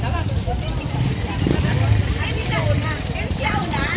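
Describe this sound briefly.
Indistinct voices talking over a steady low engine rumble from a motorcycle.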